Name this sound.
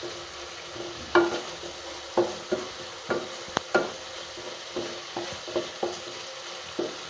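stirring pot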